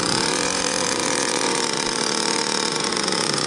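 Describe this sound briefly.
Rear pusher engine of a giant-scale radio-control Dornier Do 335 model, a two-stroke petrol engine, running on the ground at a steady idle.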